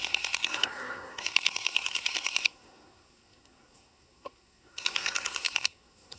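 Camera shutter firing in continuous bursts: three faint, quick runs of clicks, about nine a second, the middle run the longest.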